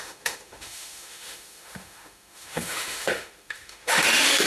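A few light clicks and knocks, then about four seconds in an electric hand mixer switches on and runs steadily, its beaters creaming butter with brown and white sugar in a plastic mixing bowl.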